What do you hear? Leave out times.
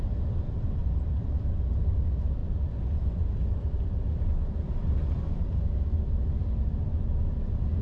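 Volvo FH 460 truck's 13-litre six-cylinder diesel and road noise, a steady low rumble while driving at a constant pace.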